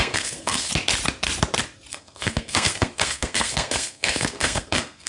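A deck of oracle cards shuffled by hand: a rapid run of card clicks, with a few brief pauses.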